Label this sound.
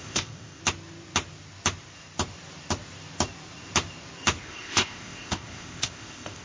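hammer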